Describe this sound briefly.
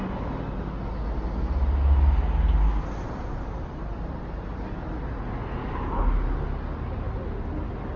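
City street traffic.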